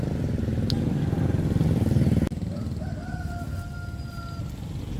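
Low engine rumble of passing motor traffic, growing louder and then cut off abruptly about two and a half seconds in. After that a rooster crows once, a held call of about a second and a half, over a quieter engine rumble.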